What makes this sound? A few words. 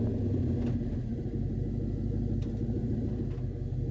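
engine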